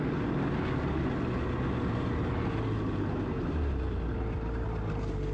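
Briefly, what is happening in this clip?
Lynx Rave snowmobile engine running under way, its pitch rising and falling with the throttle.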